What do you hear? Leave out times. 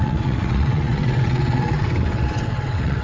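A motor vehicle's engine running close by amid street traffic noise, with a low, steady engine hum through most of it.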